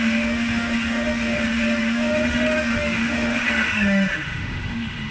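Electric blender running steadily as it blends leafy greens into green juice, its motor holding one pitch, then switched off about three and a half seconds in.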